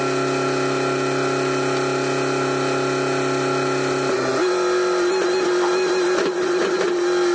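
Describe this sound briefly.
SkyTrak telehandler's diesel engine running at a steady speed with its hydraulics whining as the boom lowers a load of steel building beams.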